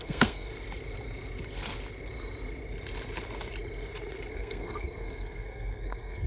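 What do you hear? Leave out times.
Footsteps crunching through dry leaves and brush, with twigs snapping now and then.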